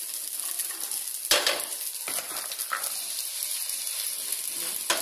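Rice frying with a steady sizzle in a stainless steel pot as beans are spooned in and stirred with a wooden spatula. A few sharp knocks of the utensils against the pot, the loudest about one and a half seconds in.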